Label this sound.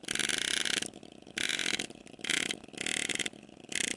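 engraving tool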